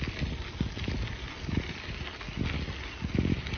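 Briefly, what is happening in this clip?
Bicycle tyres rolling over a gravel path: a steady crackling hiss.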